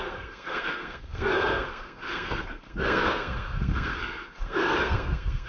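A person breathing hard and evenly, in and out in a steady rhythm.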